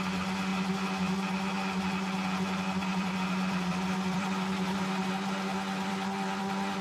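Electric mixer grinder running steadily at full speed, its motor giving a loud, even hum and whine as the blades churn a wet paste of mint, coriander, chillies and garlic into green chutney.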